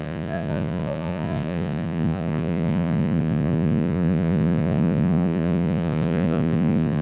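Steady road traffic noise from a busy multi-lane city road, a low rumble that grows louder from about two and a half seconds in.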